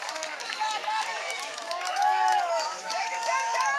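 Several voices shouting and calling out at once, overlapping and high-pitched, loudest around the middle.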